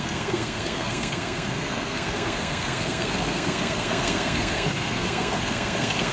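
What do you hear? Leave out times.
Masala-coated fish steaks sizzling in hot oil on an iron tawa over a wood fire, with the steady rush of stream water behind.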